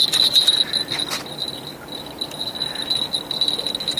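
Crickets chirping at night, a steady high, finely pulsing trill, with a few clicks in the first second and a half.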